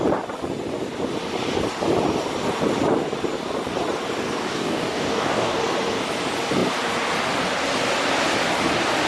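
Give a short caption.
Airliner engines running in a broad, steady roar, with gusts of wind buffeting the microphone.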